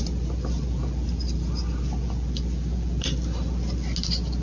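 A few light metallic clicks and clacks from handling AR-15 rifle parts while an upper receiver is separated from its lower. The loudest click comes about three seconds in, with a small cluster a second later, over a faint low hum.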